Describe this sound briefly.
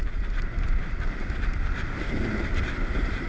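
Wind rumbling on the microphone and the steady scraping hiss of edges sliding over packed, groomed snow on a downhill run.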